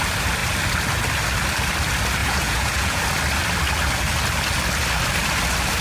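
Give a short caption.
A shallow stream running over rocks and spilling down a small cascade: a steady rushing and splashing that grows gradually louder and brighter.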